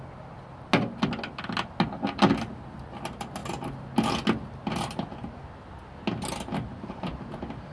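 Socket wrench ratcheting in short bursts of clicks and metal rattles as a wing-mirror mounting nut is tightened up. There are a few separate clusters, with pauses between strokes.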